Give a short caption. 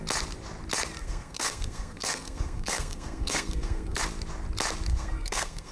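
Daisy Powerline 5501 CO2 blowback BB pistol fired rapidly.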